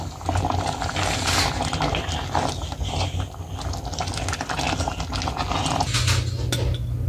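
Ladle stirring thick mung bean stew in a metal pot: soft wet stirring with light scrapes and clicks of the ladle against the pot. A low steady hum comes in about five and a half seconds in.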